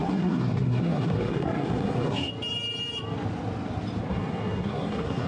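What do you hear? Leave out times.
Busy street traffic: motorcycle and other vehicle engines running, with short horn honks now and then.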